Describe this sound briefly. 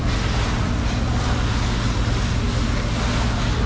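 A steady low rumble and hiss, like running machinery or wind, with repeated strokes of a large knife cutting through a bluefin tuna's skin and flesh.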